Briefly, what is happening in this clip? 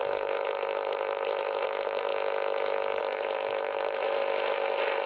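Shortwave audio from an Icom IC-718 receiver in AM mode being tuned across the bands: a steady, muffled hiss and static with faint broadcast audio under it, on a receiver the owner finds rather noisy.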